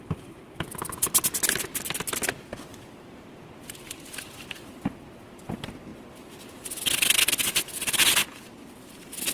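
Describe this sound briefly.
A brush scrubbing an aluminium plug in short bursts of scratchy strokes.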